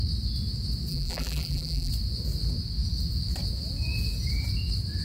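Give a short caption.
Steady high-pitched drone of an insect chorus.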